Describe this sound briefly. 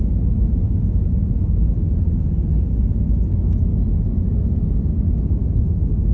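Steady low rumble of an airliner cabin while the plane rolls on the ground, engine noise mixed with the rumble of the wheels.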